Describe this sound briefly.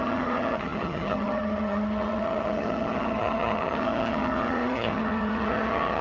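BMW M3 E30 Group A rally car's four-cylinder engine heard from inside the cabin, revving hard and falling away over and over as the car accelerates, shifts gear and slows for corners.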